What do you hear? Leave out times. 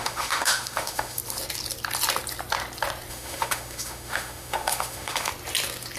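A German Shepherd working a plastic treat-puzzle board with its nose: scattered clicks and rattles as the plastic covers and pegs are pushed and tipped, mixed with the dog chewing the treats it finds.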